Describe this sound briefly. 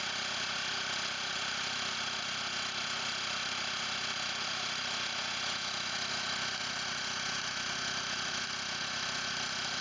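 Dremel scroll saw running steadily, its blade going up and down as it cuts a small wooden lure blank.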